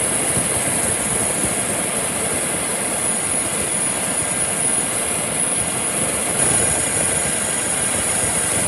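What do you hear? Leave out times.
MH-65 Dolphin helicopter's twin turboshaft engines and rotor running steadily in a hover, heard at the open cabin door, with a steady high turbine whine over the rotor noise.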